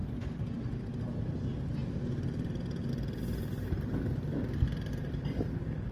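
MAN TGS 26.320 garbage truck's six-cylinder diesel engine running at a steady idle.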